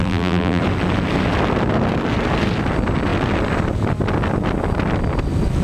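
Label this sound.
drone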